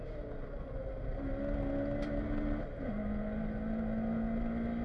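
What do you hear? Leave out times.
Honda Civic rally car engine heard from inside the cabin, pulling hard through the gears on a stage.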